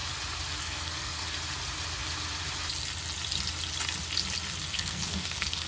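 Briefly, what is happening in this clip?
Chunks of pork belly sizzling in hot fat in a frying pan: a steady frying hiss, with sharp crackles and spits growing more frequent in the later part as the meat browns.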